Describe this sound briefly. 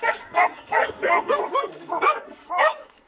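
Dogs barking repeatedly.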